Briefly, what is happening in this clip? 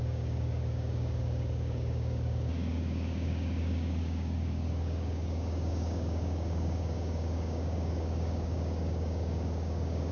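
Single-engine Mooney's piston engine and propeller droning steadily inside the cabin in cruise flight.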